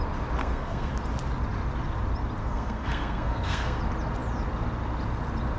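Street traffic: a van's engine running as it creeps slowly along the road, over a steady low rumble.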